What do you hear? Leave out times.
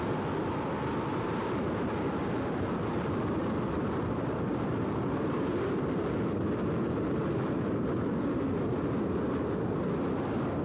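Steady rushing noise of a motorbike ride at road speed: wind over the microphone mixed with the bike's engine and tyre noise, with a faint wavering hum.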